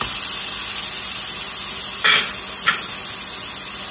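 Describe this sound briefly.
Ground-beef hamburger patty frying in a nonstick skillet, its sizzle surging in several bursts as it is pressed flat with a spatula.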